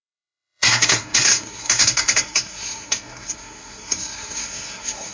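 Whirlpool AWG 371 front-loading washing machine starting its wash cycle: just under a second in, a rapid run of loud clicks and knocks lasting about two seconds, then the machine's steady running with an occasional click.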